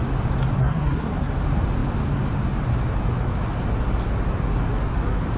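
Crickets trilling in one steady, unbroken high note, over a faint low background rumble.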